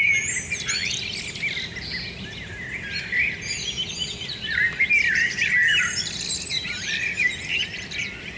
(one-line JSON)
{"title": "Plasy, Czech Republic - early morning ambience of mid-June on Lesni street", "date": "2013-06-14 05:15:00", "latitude": "49.93", "longitude": "13.37", "altitude": "372", "timezone": "Europe/Prague"}